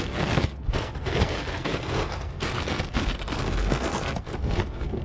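Plastic snack bags of popcorn and chips crinkling and rustling as they are grabbed and moved by the handful: a dense crackle with irregular sharp snaps.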